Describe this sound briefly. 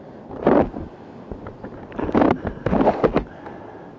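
Dual-sport motorcycle engine running under way on a gravel road.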